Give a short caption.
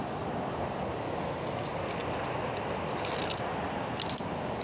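Via ferrata carabiners and lanyard clinking against steel rungs and the steel cable: a handful of short, sharp metallic clicks scattered through.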